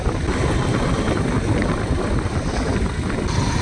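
Steady low wind rumble buffeting the microphone while moving along a road at riding speed.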